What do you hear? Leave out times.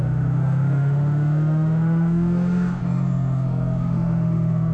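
A 2013 Scion FR-S's flat-four engine and single-exit exhaust, heard from inside the cabin, droning as the revs rise and fall.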